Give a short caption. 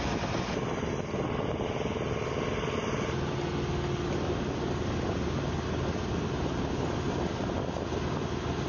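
Engine of a weapons-loading lift truck running steadily at idle.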